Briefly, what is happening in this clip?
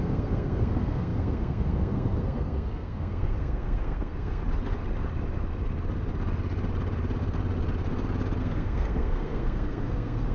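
Yamaha Ténéré 700's parallel-twin engine running steadily under way.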